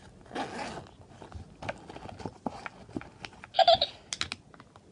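Scattered light clicks and taps of a toy doll and a zippered bag being handled, with a soft rustle near the start. About four seconds in, a brief high-pitched voice sound.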